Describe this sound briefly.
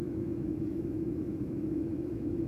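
Steady jet engine and airflow drone heard inside the cabin of a Gol Boeing 737 airliner in flight, an even, unbroken noise with a strong low hum.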